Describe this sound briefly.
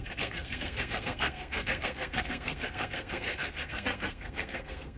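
Raw okra pods rolled back and forth under the palms with coarse salt on a cutting board.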